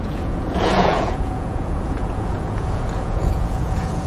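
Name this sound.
workshop ambience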